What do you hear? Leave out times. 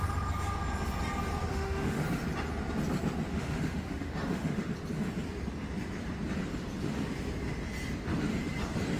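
Norfolk Southern freight train passing close by.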